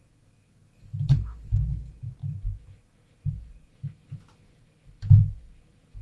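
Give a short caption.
Computer mouse being clicked and handled on a desk near the microphone.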